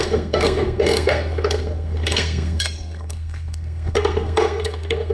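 Ratchet wrench snugging the spring plate bolts on a VW swing-axle rear suspension: sharp metallic clicks in quick strokes about three a second, a single ringing metal clink about halfway, a short pause, then more clicking.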